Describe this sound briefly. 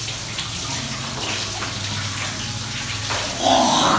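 Water running from a row of wall taps as several people wash for ablution (wudu), with a steady splashing and rushing and several short louder bursts of splashing or voices.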